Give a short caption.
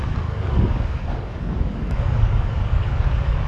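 Ride noise from a motor scooter on a town street: heavy wind rumble on the microphone of a camera mounted on the moving scooter, over the scooter's engine and passing traffic.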